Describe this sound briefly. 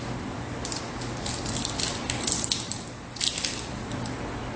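Packaging being handled while unboxing a vacuum cleaner: short, irregular crinkles and crackles of tape and wrapping being pulled and cut from the parts.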